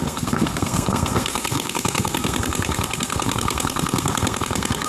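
Paintball markers firing in rapid strings of shots across the field. A little over a second in, a fast, steady volley of about a dozen cracks a second takes over.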